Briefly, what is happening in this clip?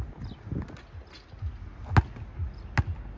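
A basketball bouncing on a hard outdoor court.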